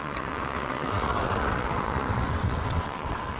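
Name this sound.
jet engine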